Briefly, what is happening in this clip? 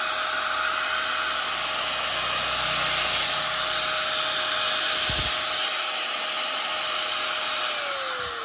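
A 100 V, 720 W HiKOKI (Hitachi) angle grinder running free with no load, a steady electric motor whine.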